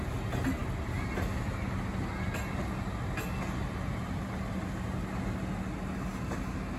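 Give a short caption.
Train running on the tracks.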